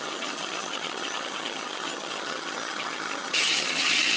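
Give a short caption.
Reeves circular sawmill running, its large blade sawing a log on the carriage, a steady high whine over machine rattle.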